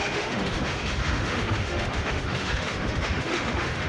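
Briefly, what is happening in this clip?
Alsthom diesel-electric locomotive running under way, heard from the carriage coupled right behind it, its engine sound mixed with the noise of the moving train. The noise holds steady and loud throughout.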